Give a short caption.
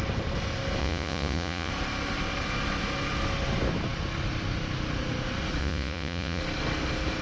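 Big Boy SuperLight 200cc motorcycle's single-cylinder engine running at a steady road speed, its note shifting a few times as the throttle changes, with wind noise on the microphone.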